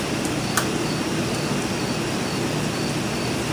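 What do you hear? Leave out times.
Three small sharp clicks and taps as a replacement LED screen panel is handled and set into an HP ProBook 4530s laptop lid.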